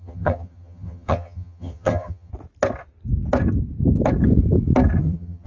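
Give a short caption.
Ox-drawn wooden plough being worked through dry soil: a steady scrape and shuffle of hooves and ploughshare.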